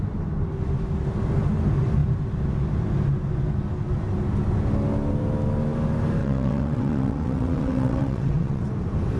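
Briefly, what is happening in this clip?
Porsche Boxster S race car's flat-six engine heard from inside the cockpit at speed on track.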